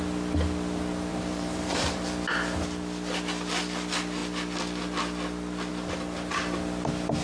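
A knife sawing back and forth through a crusty, freshly baked loaf of garlic bread on a wooden cutting board, the crust rasping with each stroke. A few sharp knocks stand out, two close together near the end, over a steady low hum.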